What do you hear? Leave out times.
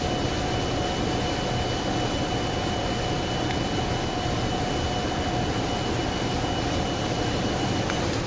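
Hardinge HLV-H toolroom lathe running.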